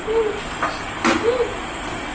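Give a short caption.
Hard plastic clicks and knocks from an RC transmitter being handled, over a steady hiss.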